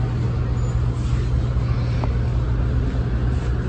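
A steady low hum with a faint even rumble under it, the background room tone of a large store. No distinct events stand out.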